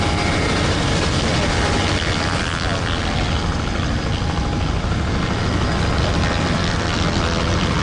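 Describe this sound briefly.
Boat engines and a helicopter running steadily on the water.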